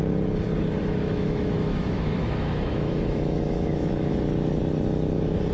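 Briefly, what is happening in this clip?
Motor scooter engine running while riding, its pitch rising and falling with the throttle and speed, over a steady rush of wind and road noise.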